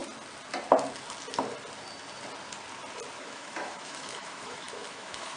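Sweet potato cutlets sizzling in shallow oil in a nonstick frying pan, with a few sharp knocks and scrapes of a metal spatula and fork as they are turned over; the loudest knock comes about half a second in.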